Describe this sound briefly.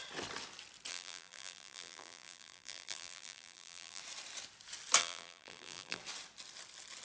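Plastic wrapping crinkling and a cardboard box being handled as a handheld vacuum cleaner is unpacked, with several sharp knocks and clatters scattered through.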